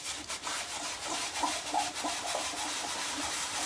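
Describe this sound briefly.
A cloth rag rubbing back and forth over a chalk-painted wooden drawer top, wiping off a dark glaze to leave an aged finish. It is a faint, steady run of quick, repeated rubbing strokes.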